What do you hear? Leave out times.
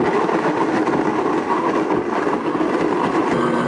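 Blendtec blender motor starting abruptly and running at high speed, chopping frozen bananas in hemp milk into a smooth milkshake.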